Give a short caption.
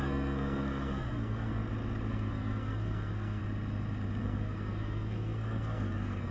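Jinling 250 ATV engine running under way, a steady drone whose pitch dips and rises a few times with the throttle.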